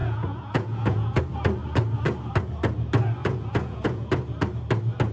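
Powwow big drum struck in unison by a group of drummers with padded sticks, a steady even beat of about three strikes a second.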